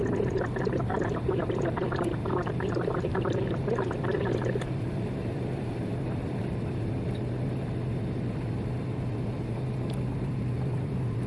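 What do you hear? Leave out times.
ATR 72-500 turboprop engines and propellers heard from inside the cabin during the landing roll.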